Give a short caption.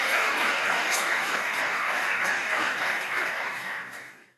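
Congregation applauding steadily.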